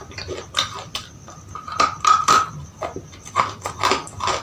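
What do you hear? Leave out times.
Close-up biting and chewing of something hard and brittle: many sharp, irregular crunches, a few much louder bites among them.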